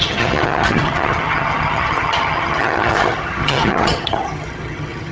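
A few knocks and clicks from a glass being drunk from and set down on a table, the sharpest about three seconds in and another near four seconds.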